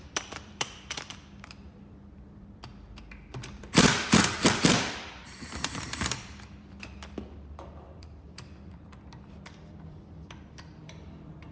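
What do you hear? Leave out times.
Workshop hand-tool clatter.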